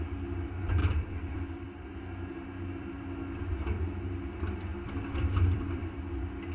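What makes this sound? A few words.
excavator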